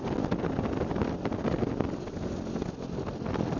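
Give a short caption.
A racing kart's engine running at speed, heard from on board with heavy wind buffeting on the camera microphone.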